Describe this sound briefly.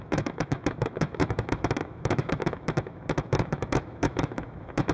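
Fireworks display.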